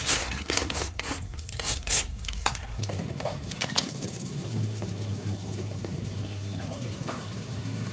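Small detailing brush scrubbing around a plastic side-marker lens on wet car paint. It starts with a quick run of sharp swishing strokes for about three seconds, then turns to softer, fainter scrubbing.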